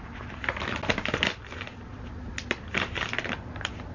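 Stiff plastic pouch of flaxseed meal crinkling and rustling as it is tipped over a bowl and handled, in irregular crackles that are thickest about a second in and again around three seconds.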